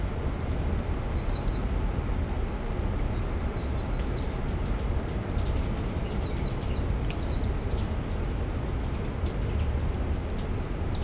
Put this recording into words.
Forêt de la Roche Merveilleuse: chant d'oiseaux du genre "zostérops" olivatus et borbonicus (oiseaux-lunette et oiseaux Q blanc), Ce lieu est durement impacté par le tourisme par hélicoptère.